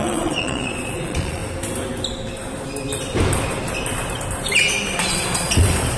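Table tennis rally: the ball clicking off the bats and bouncing on the table in irregular sharp knocks and short pings, echoing in a large hall, with more ball strikes from neighbouring tables.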